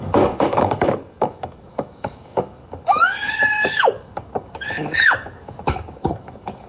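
A child's high-pitched squealing: one long squeal about halfway through and a shorter one soon after, among knocks and clicks of plastic toys being handled.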